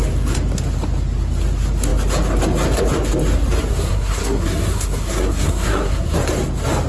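Cloth rubbing in uneven strokes over the sanded bare-steel underside of a 1960 Cadillac hood as it is wiped down.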